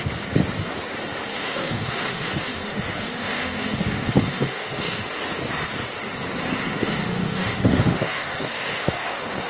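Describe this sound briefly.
Gas welding torch flame hissing steadily as filler rod is melted into a broken cast-iron tractor engine block, with a few sharp crackles.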